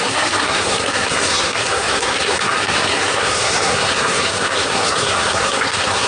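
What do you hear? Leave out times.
Ash gourd slices cooking over a low gas flame in turmeric-spiced oil and the water they have released, with a steady crackling simmer-sizzle of small bubbles.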